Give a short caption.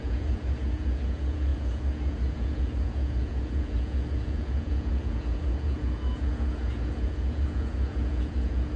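A steady low rumble with a faint steady hum above it.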